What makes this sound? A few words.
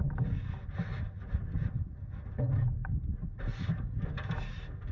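canoe water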